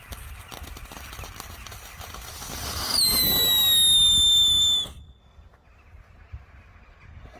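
Toy-truck ground firework spraying sparks with a hissing crackle, then about three seconds in a loud whistle that slides slightly down in pitch for about two seconds and cuts off suddenly.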